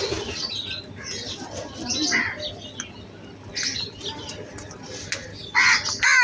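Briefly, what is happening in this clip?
A flock of house crows cawing while feeding.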